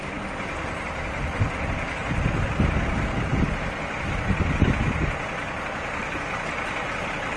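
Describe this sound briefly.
Heavy truck's diesel engine idling.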